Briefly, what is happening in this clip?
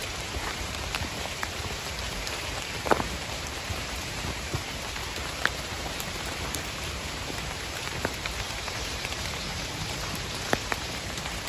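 Rain falling: a steady hiss with scattered single raindrops ticking sharply.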